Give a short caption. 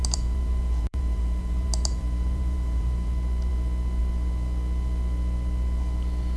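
A few sharp computer-mouse clicks at irregular intervals over a loud, steady low electrical hum.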